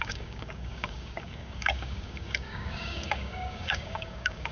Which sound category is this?
Soundscapes > Nature